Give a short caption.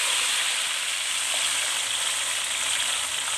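Blended paste of onion, garlic and ginger, made with water, sizzling in hot oil in a wok just after it goes in: a loud, steady, hissing fry.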